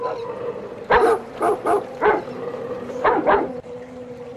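A dog barking: about half a dozen sharp barks in two bursts, four close together and then two more about a second later.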